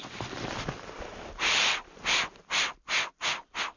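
Boots crunching through snow: after a stretch of fainter rustling, a run of about seven quick, regular steps from a little before halfway in.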